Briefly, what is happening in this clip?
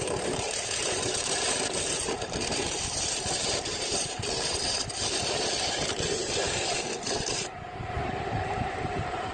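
A homemade wood lathe runs steadily while a hand-held turning tool cuts into a spinning length of green bamboo, making a loud scraping hiss of shavings.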